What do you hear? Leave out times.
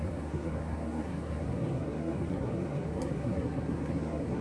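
Airliner cabin noise: a steady, even drone with a strong low hum and a few held tones.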